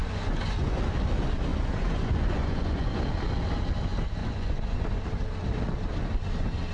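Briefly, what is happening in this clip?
Yamaha XJ6 Diversion motorcycle's inline-four engine running at a steady pace under way, mixed with heavy wind rush on the microphone.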